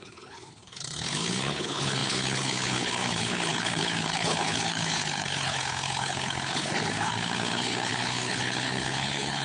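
Mahindra 475 DI tractor's diesel engine revving up about a second in as it hauls a trolley heaped with earth away, then running loud and steady under load. It eases off near the end.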